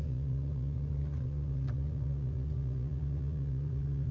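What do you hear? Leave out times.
Car driving on a wet road, heard from inside the cabin: steady engine and tyre rumble.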